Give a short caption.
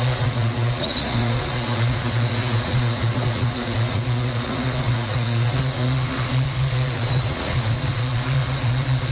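Parrot AR.Drone quadcopter's motors and propellers running in flight, heard close-up from a camera mounted under the drone: a loud steady buzz with a high whine that dips in pitch now and then as the drone manoeuvres.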